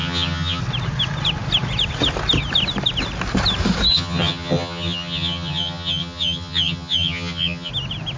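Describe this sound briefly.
A brood of newly hatched Pekin ducklings peeping nonstop in rapid, high-pitched chirps, with occasional rustles and knocks from the nest straw.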